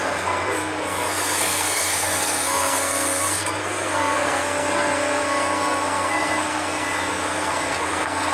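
Caterpillar 365C L hydraulic excavator's diesel engine working steadily as the bucket digs into rocky earth. About half a second in comes a hiss lasting roughly two seconds.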